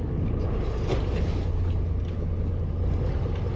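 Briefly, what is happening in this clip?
Steady low rumble of a fishing boat's engine, mixed with wind and sea noise, with scattered short clicks.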